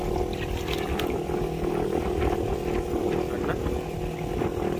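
Fishing boat's engine running steadily with an even hum over a low rumble, with a few faint clicks.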